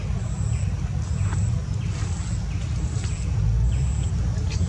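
Outdoor ambience: an insect calling in short, high-pitched buzzes repeating a little more than once a second, over a steady low rumble, with a few faint ticks.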